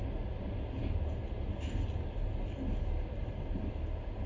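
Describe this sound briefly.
A passenger train running steadily on the rails, heard on board as a continuous low rumble. Other trains are passing close alongside on the adjacent track.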